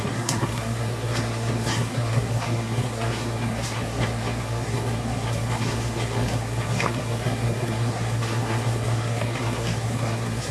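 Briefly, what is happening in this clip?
Small scattered clicks and smacks of eating with the hands: chewing and fingers picking food from a plate, over a steady low hum.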